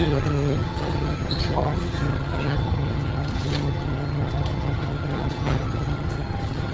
鹿鳴堂, National Taiwan University - Walking into the convenience store
Walking into the convenience store, At the university